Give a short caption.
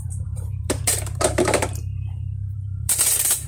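Irregular light clicks and knocks from things being handled at a stainless steel kitchen sink, over a steady low hum.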